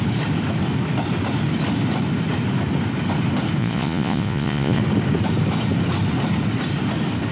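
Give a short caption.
Empty ZBKC open-top freight wagons rolling past steadily, their steel wheels clattering over the rail joints in a continuous rumble.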